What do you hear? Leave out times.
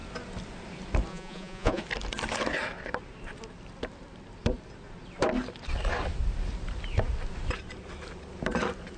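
Meat cleaver chopping raw pork spare ribs on a wooden cutting board: a run of sharp, irregularly spaced chops against the wood.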